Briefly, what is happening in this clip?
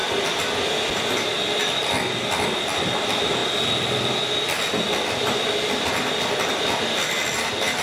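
Electric hand mixer whipping egg whites in a glass measuring jug.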